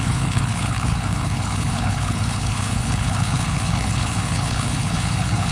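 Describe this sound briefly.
North American T-6 Texan (SNJ) taxiing, its nine-cylinder Pratt & Whitney R-1340 Wasp radial engine running steadily at a low idle.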